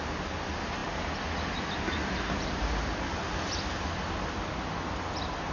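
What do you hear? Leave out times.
Outdoor ambience.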